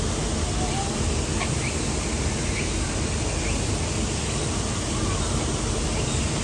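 Steady outdoor background noise, a low rumble and hiss, with a few faint short chirps over it.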